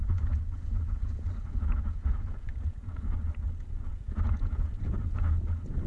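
Wind buffeting the microphone as a mountain bike rolls downhill on a dirt track, a steady low rumble, with scattered clicks and rattles from the bike jolting over bumps.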